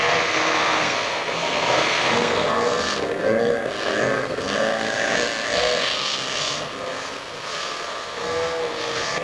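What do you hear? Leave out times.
Rally car engine running hard, its pitch falling and climbing several times as it revs and changes gear, over a steady hiss.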